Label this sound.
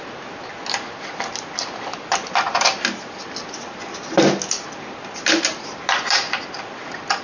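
electric screwdriver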